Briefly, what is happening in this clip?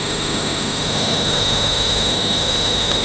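Rainforest insect chorus.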